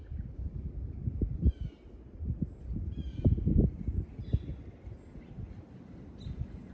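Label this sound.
bird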